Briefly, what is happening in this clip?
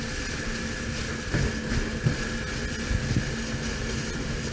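Yamaha WaveRunner personal watercraft engine idling steadily on the water.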